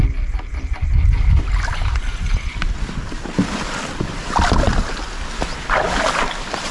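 Low thumps of handling on the microphone, then two louder rustling bursts about four and five and a half seconds in, as the camera is moved around the inflatable boat.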